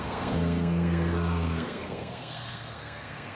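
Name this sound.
truck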